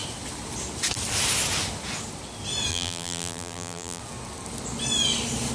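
A bird calling: a short, falling chirped call three times, two to three seconds apart, over a steady low background rumble. A sharp click about half a second in.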